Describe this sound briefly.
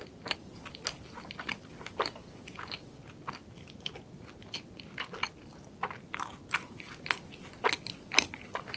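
Close-miked crunching and chewing of crisp croffle, croissant dough baked in a waffle iron: a constant run of sharp crackles from the crust as it is bitten and chewed, thickening into denser bursts of crunching a few times.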